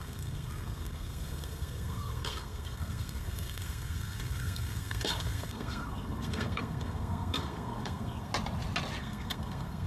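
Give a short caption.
Metal tongs clicking and scraping against a wire grill grate and a metal bowl as chicken feet are laid over a charcoal fire, with a faint sizzle. The clicks come scattered and irregular.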